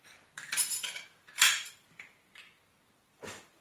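Small ceramic bowls and metal kitchen utensils being moved and set down on a tiled tabletop: a handful of short clatters, the loudest about one and a half seconds in.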